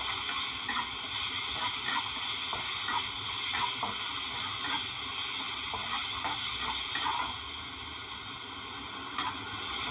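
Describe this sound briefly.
Chopped chilli and aromatics sizzling in oil in a stainless-steel honeycomb-textured wok, stirred and scraped with a plastic spatula that knocks against the pan in frequent irregular clicks.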